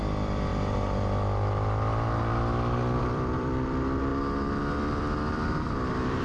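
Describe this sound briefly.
Honda XR250 Tornado's 250 cc single-cylinder four-stroke engine running hard on track, its pitch dipping and climbing as it is accelerated and shifted up through the gears.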